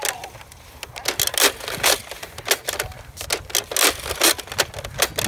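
Footsteps on a concrete sidewalk, sharp steps at about two a second.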